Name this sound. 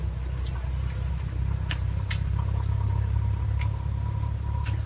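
insect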